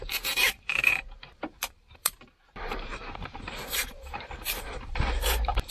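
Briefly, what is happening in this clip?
Hands securing loose wiring in a car's centre console.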